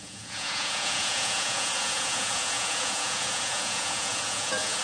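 Liquid poured from a bottle into a hot kadai of spiced pickle mixture in oil, which bursts into a loud, steady sizzling hiss with steam. The hiss rises sharply about half a second in and holds steady.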